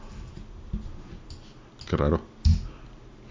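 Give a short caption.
Computer keyboard keystrokes.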